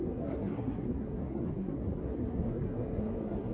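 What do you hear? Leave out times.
Strong wind blowing across the microphone, a steady low roar that swells and eases slightly.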